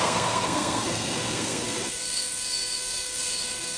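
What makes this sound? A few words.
turkey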